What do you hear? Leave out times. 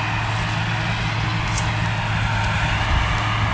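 Tractor engine running steadily at work while pulling a disc harrow across a field, a continuous low hum under a rough, noisy wash.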